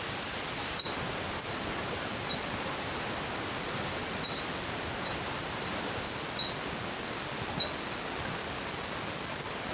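Night-time rainforest chorus: scattered short, high chirps over a steady faint hiss.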